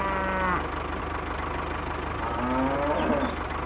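A cow mooing twice, once at the start and again about two and a half seconds in, over a tractor engine running steadily with an even low beat.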